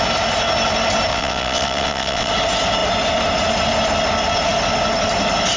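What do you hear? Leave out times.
Class 66 diesel-electric freight locomotive with a two-stroke EMD V12 engine running steadily under power while hauling a freight train, heard from alongside together with its wheels on the rails.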